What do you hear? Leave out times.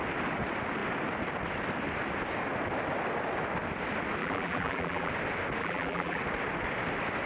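Strong wind buffeting the camera's microphone, a loud, steady rush that covers everything else, on the open deck of a boat heading into the wind.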